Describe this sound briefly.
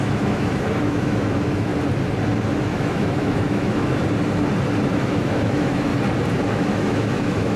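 Steady low mechanical hum of a KONE inclined elevator running and arriving.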